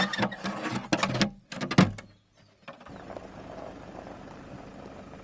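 Knocks and clatter for about the first two seconds, then from about three seconds in a pickup truck's engine running steadily.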